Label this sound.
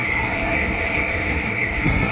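ambient noise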